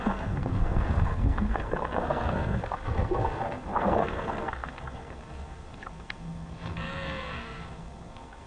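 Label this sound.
kayak paddle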